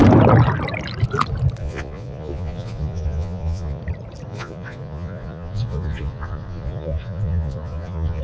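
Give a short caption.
River current heard underwater through a phone's waterproof case: a continuous low rumbling and gurgling of fast, deep water with faint scattered clicks.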